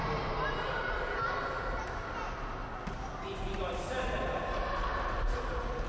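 Children's voices calling and chattering in an echoing sports hall, with a ball thumping twice, about one and a half seconds in and near the end.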